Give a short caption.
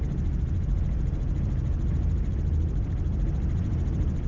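Helicopter engine and rotor noise heard inside the cabin in steady flight: a loud, unchanging low drone with a hiss of wind over it.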